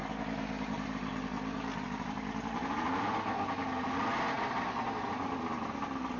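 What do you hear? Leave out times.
A 175 HP Evinrude V6 two-stroke outboard running steadily on a flushing hose.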